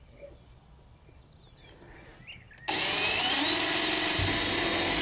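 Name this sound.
power drill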